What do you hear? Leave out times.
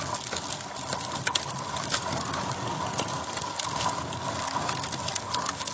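Plastic wheels of a Big Wheel toy tricycle rolling and crunching over gravel, with scattered clicks of stones against the wheels.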